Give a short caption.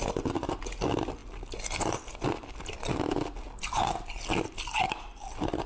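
Hard clear ice being bitten and crunched between the teeth, a dense, continuous run of sharp cracks and crunches as the pieces are broken and chewed.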